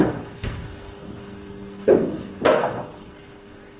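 Hard knocks of a leather cricket ball in an indoor net: a sharp crack of bat on ball right at the start, then two more knocks about two seconds in, half a second apart. A faint steady hum runs underneath.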